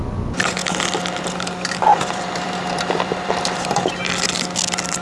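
Close-up handling noise of a webcam being gripped and adjusted on its monitor mount: irregular clicks, taps and plastic rubbing, over a faint steady hum.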